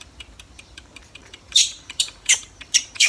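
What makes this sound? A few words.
animal call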